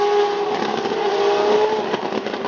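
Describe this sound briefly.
Several V8 single-seater racing cars running hard past the track edge, their engines overlapping and rising in pitch through the gears, dropping back at each upshift. The engine sound changes abruptly a few times where shots are cut together.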